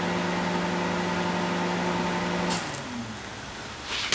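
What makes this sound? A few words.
appliance hum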